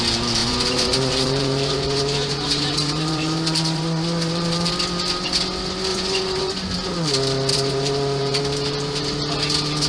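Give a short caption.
Nissan Micra rally car's 1.0-litre four-cylinder engine heard from inside the cabin under hard acceleration.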